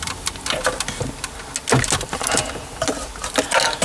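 Scattered plastic clicks and knocks as a wiring-harness connector is pressed and unplugged from the back of a factory car stereo, with the radio's metal chassis being handled; the sharpest click comes about one and a half seconds in.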